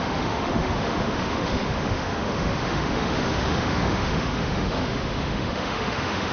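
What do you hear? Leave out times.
Whitewater rushing in a steep, boulder-choked creek: a steady, loud wash of rapids.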